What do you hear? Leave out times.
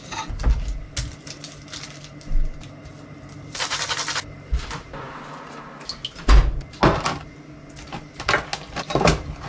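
Scattered knocks, clicks and handling noises of food preparation on a plastic cutting board.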